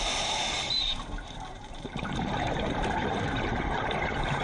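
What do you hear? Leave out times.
Scuba diver breathing underwater through an open-circuit regulator.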